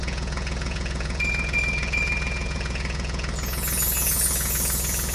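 Tractor engine idling: a steady, low diesel-like drone. A thin high tone sounds briefly about one and a half seconds in, and a high hiss comes in about three and a half seconds in.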